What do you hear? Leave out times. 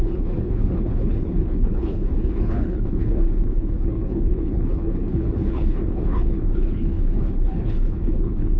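Steady cabin noise inside a Boeing 747-400 taxiing after landing: the jet engines and cabin air make a constant low rumble with a steady hum. Faint passenger voices run underneath.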